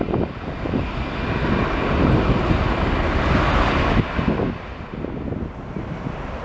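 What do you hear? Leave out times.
Jet airliner engines heard across an airfield, a continuous rushing noise, with wind buffeting the microphone.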